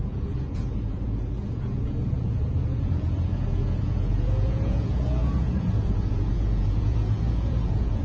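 Scania K230UB city bus heard from inside the cabin while under way: a steady low diesel engine drone with its ZF automatic gearbox, growing louder about two seconds in as the bus accelerates, with a short rising gearbox whine around the middle.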